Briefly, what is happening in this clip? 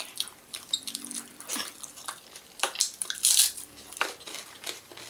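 Close-up eating sounds: wet chewing and lip smacking on tilapia stewed in coconut milk, eaten by hand, with many short sharp mouth clicks throughout.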